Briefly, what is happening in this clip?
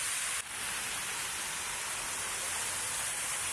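Steady hiss of rain and water on a flooded street, with cars driving through the shallow floodwater. The sound drops out for a moment several times where clips are joined.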